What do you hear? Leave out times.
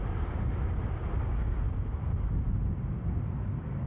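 Airbus A380-861 climbing away at takeoff thrust on its four Engine Alliance GP7200 turbofans: a loud, deep, steady rumble whose higher hiss dims as the airliner draws away.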